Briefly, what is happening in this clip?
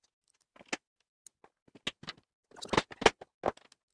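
Loose steel washers, nuts and bolts clinking and scraping on a tabletop as they are picked through by hand: a string of irregular sharp clicks with a few louder knocks.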